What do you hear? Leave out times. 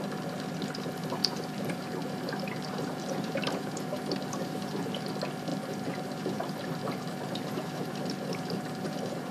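Aquarium sponge filter bubbling and trickling steadily, with a faint steady hum and scattered small pops from the bubbles.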